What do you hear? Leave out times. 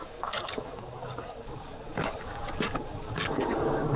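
Footsteps of hard-soled shoes on concrete steps.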